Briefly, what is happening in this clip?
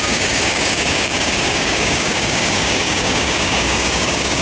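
Waterfall rushing steadily: an even hiss of falling water that holds without change.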